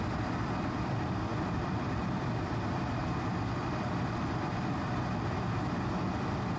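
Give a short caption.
Steady cabin noise of a Boeing 747-400 descending on approach: the drone of its GE CF6-80C2 turbofan engines mixed with airflow rush, heard from a window seat inside the cabin.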